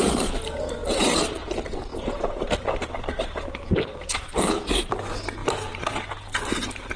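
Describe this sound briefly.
A person slurping wide flat noodles dressed in red chili sauce and chewing them wetly.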